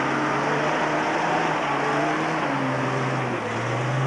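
A 4x4's engine running under load as it drives through a muddy stream crossing. Its note dips about three and a half seconds in and then rises again.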